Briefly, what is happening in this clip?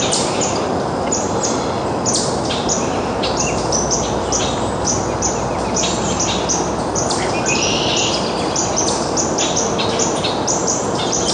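A squirrel going off in alarm: fast, repeated high chips throughout.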